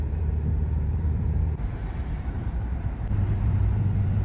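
Loud, steady road and engine noise of a moving vehicle on a highway. Its low engine hum shifts up in pitch a little over three seconds in, and the noise cuts off suddenly at the end.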